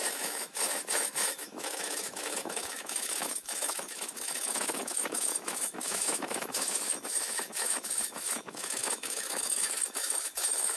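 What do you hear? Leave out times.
Turning tool cutting into wood spinning on a lathe: a rough, noisy cut broken into many short strokes.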